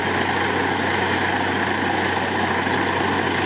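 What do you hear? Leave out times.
Truck-mounted borewell drilling rig running steadily while drilling, its engine and compressed air blowing rock dust and cuttings out of the bore.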